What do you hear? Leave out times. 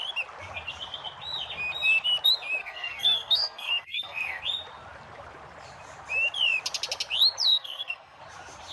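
Pied bushchat (jidengan) singing short phrases of quick, sliding whistled notes, about six phrases separated by pauses, over a steady background hiss.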